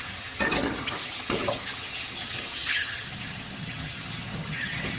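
Fryums deep-frying in hot oil in an aluminium pot, a steady sizzle on a medium flame, with a few light clinks of a wire spider skimmer stirring them against the pot.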